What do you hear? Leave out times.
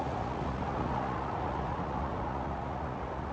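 MBTA commuter train running away along the line: a steady rumble of wheels on the rails under the hum of its diesel locomotive.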